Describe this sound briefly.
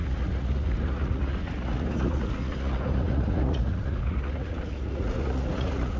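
Wind buffeting the rider's camera microphone on a fast mountain bike descent, mixed with the tyres and bike rattling over a dirt trail.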